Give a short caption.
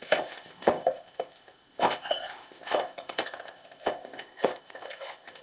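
A young kitten mewing.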